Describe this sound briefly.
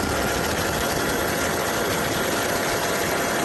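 Steady engine noise of the aircraft carrying the camera, its character changing slightly several times.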